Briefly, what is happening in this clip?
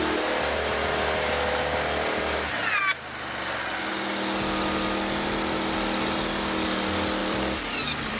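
Portable band sawmill running as its band blade saws through a log: a steady engine note with a few brief pitch dips.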